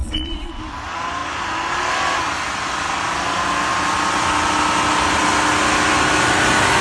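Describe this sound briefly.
Volkswagen Amarok V6 diesel pickup driving past on a snowy road.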